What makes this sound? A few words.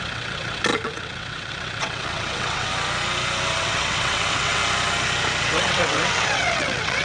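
car engine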